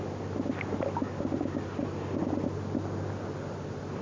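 Shallow river water gurgling and sloshing around a hand and a rainbow trout held in the current: a quick run of small splashes in the first three seconds, over the steady rush of the flowing river.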